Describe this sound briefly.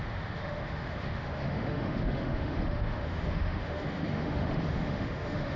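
Steady rushing wind over the microphone of a camera riding on a Slingshot bungee-launch capsule as it swings and bounces in the air.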